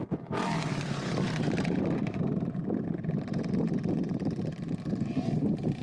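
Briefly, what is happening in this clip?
Two small off-road dirt bikes running and revving as they ride past on a dirt track.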